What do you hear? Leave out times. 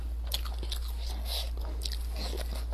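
Close-up biting and chewing of crisp green vegetables, with many irregular sharp crunches, over a steady low hum.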